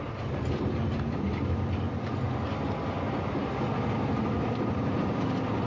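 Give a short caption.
Inside a semi-truck cab: the diesel engine runs steadily at low speed while the cab and trailer rattle and clatter over a rough gravel quarry road.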